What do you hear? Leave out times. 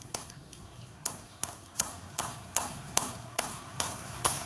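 Claw hammer driving a nail into a wooden stick.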